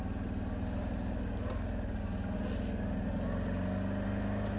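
ATV engine running steadily while riding, its note stepping up slightly a couple of times.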